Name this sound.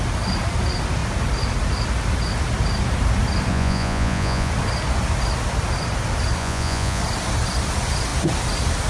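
cricket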